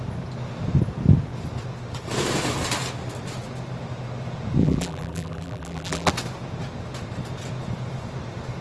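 Steady low hum of rooftop HVAC equipment, with a few dull thumps and a brief rush of noise as the sheet-metal ductwork is handled.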